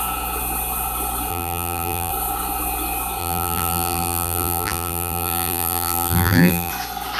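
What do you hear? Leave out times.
Steady background hum and hiss.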